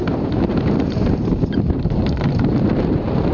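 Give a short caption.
Heavy wind buffeting on an action-camera microphone on a mountain bike riding fast downhill, with tyres crunching over loose gravel and small rattles and clicks from the bike.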